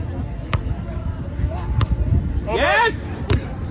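A volleyball struck by hand three times during a rally, beginning with a serve: three sharp slaps, a little over a second apart. A player shouts between the second and third hits.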